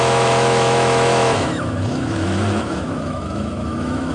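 Pickup truck engine held at high revs under load, pulling against another truck, loud and steady, then backing off abruptly about one and a half seconds in to a lower, uneven rumble.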